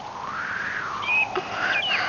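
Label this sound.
bird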